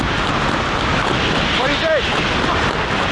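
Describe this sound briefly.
Loud, steady rush of air buffeting the camera microphone during a tandem skydive freefall, with faint shouts breaking through the wind now and then.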